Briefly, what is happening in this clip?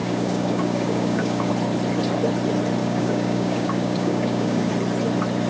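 Aquarium water circulation running steadily: a constant trickle of water over a low steady hum, with faint scattered ticks.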